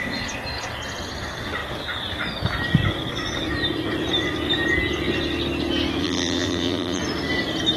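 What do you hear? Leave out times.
Songbirds chirping, many short high chirps repeating throughout.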